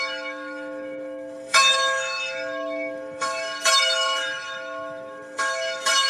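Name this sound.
church bell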